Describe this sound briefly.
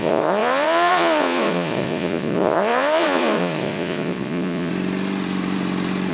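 2005 Honda CBR600RR inline-four sportbike engine through a Two Brothers aftermarket exhaust.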